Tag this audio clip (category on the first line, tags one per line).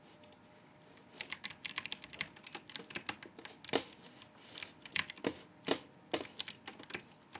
Sound effects > Other mechanisms, engines, machines
Gamer
Keyboard